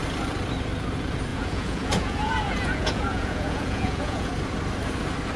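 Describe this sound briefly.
People's voices calling out over a steady background rumble.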